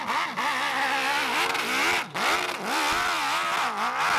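Hill-climb motorcycle engine revving hard as it climbs a steep slope. Its pitch rises and falls quickly as the throttle is worked, with a brief drop about two seconds in.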